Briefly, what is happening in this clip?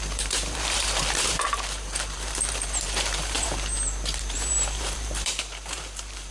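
Footsteps and handling in dry leaf litter: irregular crunches and rustles with sharp cracks scattered throughout.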